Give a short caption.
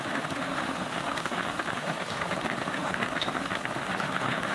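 Spicy soft-tofu stew (sundubu-jjigae) with added stock heating up and coming to a boil.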